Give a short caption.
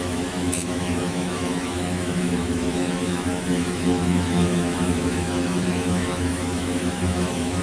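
A steady electrical hum with a buzzing edge, unchanging throughout, with a few faint short clicks over it.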